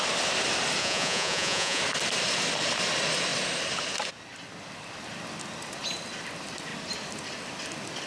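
Steady rushing outdoor noise with a few sharp clicks, cut off abruptly by an edit about three and a half seconds in. It gives way to a quieter low rumble with a few short, high squeaks.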